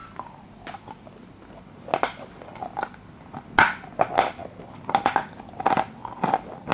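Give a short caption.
A block of chalk being bitten and chewed close to the microphone.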